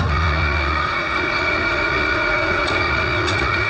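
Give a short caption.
A sharp clunk and some handling knocks.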